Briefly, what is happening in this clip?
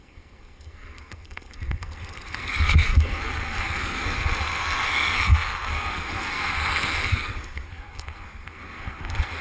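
Skis running and turning down a snow slope.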